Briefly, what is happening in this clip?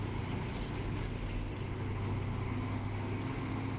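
Diesel engines of heavily loaded trucks climbing the grade.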